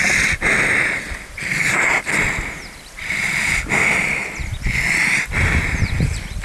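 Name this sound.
water buffalo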